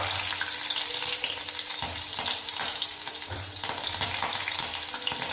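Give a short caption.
Slit green chillies frying in hot oil in a kadai: a dense sizzle with crackling pops and spatters that starts suddenly as they go in and slowly eases off.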